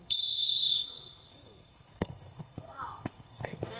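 Referee's whistle, one steady high blast of under a second, signalling that the free kick may be taken. A little over two seconds in, a single sharp thud of the ball being struck.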